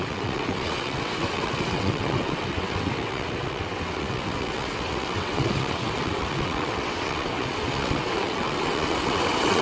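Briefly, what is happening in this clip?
Sea surf washing against rocks and concrete breakwater blocks in a steady rush.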